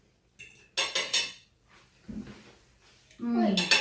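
Metal knife and fork scraping and clinking on a ceramic plate as a fish cake is cut, loudest about half a second in. A short voiced sound is heard about two thirds of the way through.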